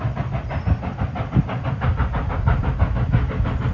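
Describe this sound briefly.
Strasburg Rail Road No. 89, a 2-6-0 steam locomotive, working with its train: a steady hiss and running noise over a low rumble, with a few louder thumps along the way.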